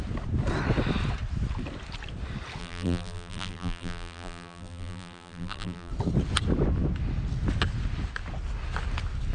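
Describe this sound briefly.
Wind noise on the microphone over moving water, with scattered short knocks and clicks from handling rod and gear on a kayak while a hooked fish is being played.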